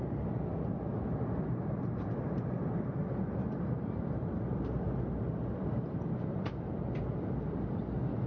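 Steady cabin noise of a jet airliner in cruise: engine and airflow noise, with a couple of faint clicks about six and a half seconds in.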